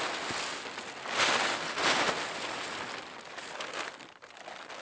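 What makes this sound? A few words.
tarp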